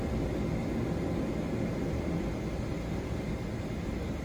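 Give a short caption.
Steady rumble of a Boeing 777-300ER's GE90 turbofan engines and airframe, heard from inside the cabin next to the engine.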